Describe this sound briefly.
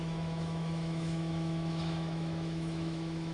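Steady machine hum.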